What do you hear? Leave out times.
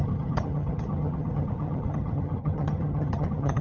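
Hand hammer forging a steel knife blade on a small stump-mounted anvil.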